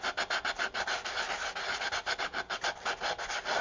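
Sandpaper rubbing back and forth on a small paper transition shroud stiffened with CA glue, in quick, even strokes about nine a second.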